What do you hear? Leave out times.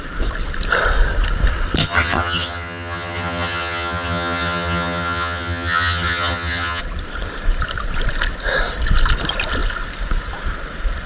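Choppy ocean water sloshing and gurgling around a camera at the waterline.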